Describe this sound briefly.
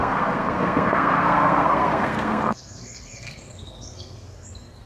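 Audi RS6 Performance C7's 4.0 biturbo V8 through an Akrapovic exhaust accelerating hard.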